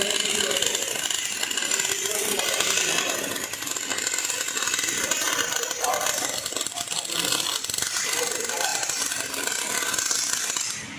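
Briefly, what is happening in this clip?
MIG welding arc crackling steadily as a bead is laid on steel angle iron.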